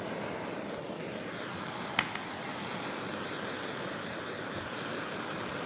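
Kitchen blowtorch running with a steady hiss while it caramelizes sugar sprinkled on banana slices. A short click about two seconds in.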